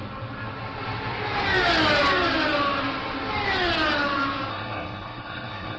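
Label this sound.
race car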